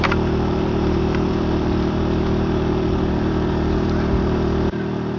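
Portable generator running steadily with an even engine hum. There is a light knock shortly after the start, and the lowest part of the hum drops away near the end.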